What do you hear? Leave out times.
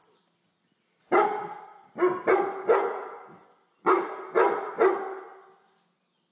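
Weimaraner barking at a house fly: about a dozen loud, sharp barks in quick groups of one to three with short pauses between, each bark echoing briefly.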